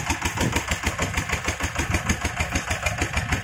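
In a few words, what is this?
diesel engine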